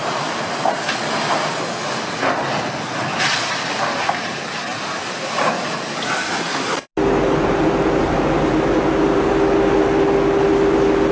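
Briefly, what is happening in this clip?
A large ship running aground under power onto a beach: rushing water with scattered knocks and crunches from the hull.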